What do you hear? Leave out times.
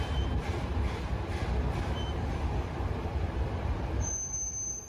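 Open passenger cars of a narrow-gauge excursion train rolling past close by.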